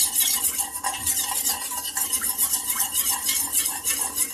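Spoon stirring and whisking an oil and balsamic vinegar marinade in a stainless steel bowl: quick, even strokes of metal against the bowl, stopping suddenly at the end.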